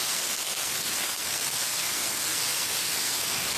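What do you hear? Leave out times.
Steady sizzling hiss of food frying in hot oil.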